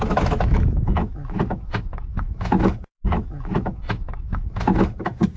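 Wind rumbling on the microphone, with irregular knocks and clicks from handling a jigging rod and reel aboard a small boat.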